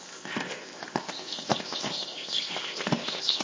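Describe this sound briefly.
A horse cantering on a sand arena.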